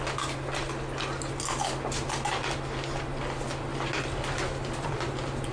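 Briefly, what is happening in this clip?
Close-up mukbang eating sounds from several people: scattered chewing and crunching with small clicks and rustles, over a steady low hum.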